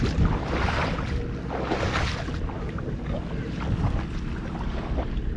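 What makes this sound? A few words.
wading splashes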